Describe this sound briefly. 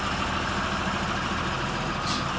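Diesel engine of a Gradall G3WD wheeled excavator running steadily at idle.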